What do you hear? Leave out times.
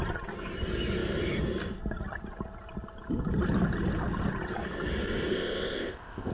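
Scuba diver breathing on a regulator underwater.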